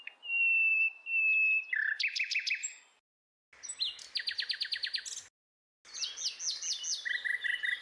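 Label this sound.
songbird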